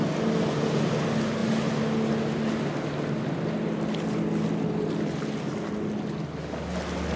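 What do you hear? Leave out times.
Triple outboard motors on fast-running offshore boats, with hull spray, chop and wind on the microphone. First a Jeanneau's triple Yamaha 300s pass.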